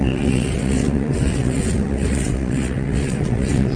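A 1940s Gillette Super Speed double-edge safety razor with a fresh Schick blade scraping through lathered stubble in a series of short strokes, a faint raspy scratching with each pass.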